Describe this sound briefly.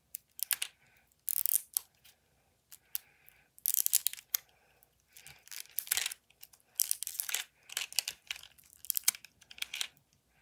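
Plastic wrapping crinkling and tearing as fingernails pick and peel it off a plastic Mini Brands capsule ball, in irregular clusters of crackles with short pauses between tugs; the wrap is stubborn to remove.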